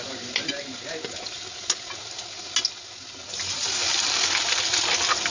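Metal tongs click three times against the bowl, then about three and a half seconds in, a batter-coated piece of chicken goes into hot oil and a steady, crackling sizzle comes up.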